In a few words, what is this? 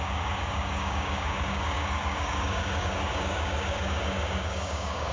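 freight train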